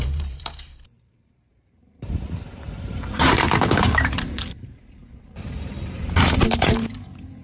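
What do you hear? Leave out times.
A car tyre rolling over small objects on asphalt and crushing them.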